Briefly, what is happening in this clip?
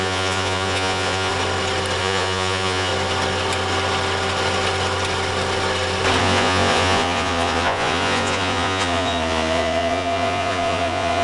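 Claas Challenger 55 tracked tractor running under load, heard from inside the cab.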